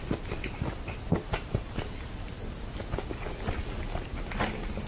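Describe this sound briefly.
Close-miked chewing and biting of tender pressure-cooked bone-in chicken in tomato sauce: irregular wet mouth clicks and smacks, with a few sharper, louder smacks scattered through.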